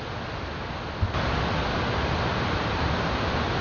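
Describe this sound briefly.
Steady rushing water noise from rain and running water in a wet forest.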